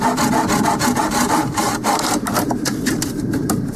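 Hand saw cutting a thin stick with quick, even back-and-forth strokes. The strokes break off about halfway through, leaving a few scattered light clicks and knocks of wood.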